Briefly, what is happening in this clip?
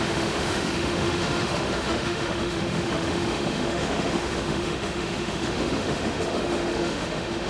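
Freight train cars rolling past a grade crossing: the steady noise of the wheels running on the rails, swelling and easing slightly as the cars go by, with a steady droning tone underneath.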